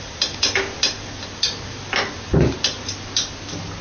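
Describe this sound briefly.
Irregular faint pops and crackles of hot oil around milk-powder dough balls (gulab jamun) frying in a pan.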